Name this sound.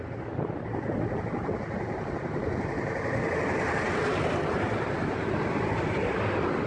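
vehicle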